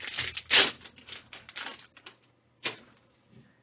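Foil wrapper crinkling and rustling as a graded card slab is pulled out of it, loudest just under a second in, then a single sharp click near three seconds.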